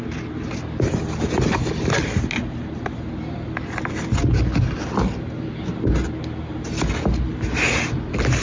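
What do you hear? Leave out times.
Hands handling a pair of suede-and-leather sneakers close to the microphone, making irregular rustles, scrapes and light knocks, over a steady low hum.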